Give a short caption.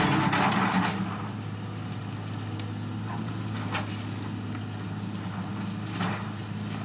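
Hitachi EX200 hydraulic excavator's diesel engine running steadily while its bucket tears into and crushes the wooden frame of a house. The wood cracks, splinters and crunches again and again.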